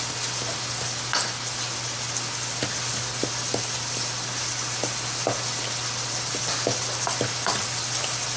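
Wooden spoon stirring a dry cornmeal and flour mix in a ceramic bowl, giving irregular sharp clicks as it knocks against the bowl, the loudest about a second in. A steady low hum runs underneath.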